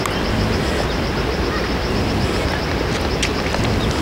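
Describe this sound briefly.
Open-air ambience at a lakeshore.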